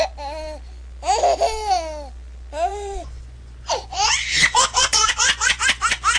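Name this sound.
baby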